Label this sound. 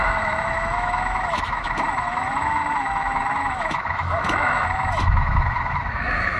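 RC loader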